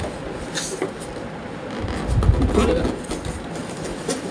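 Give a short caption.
Packaging being handled: a cardboard box, plastic wrap and polystyrene foam inserts rubbing, rustling and knocking as a boxed speaker unit is worked loose.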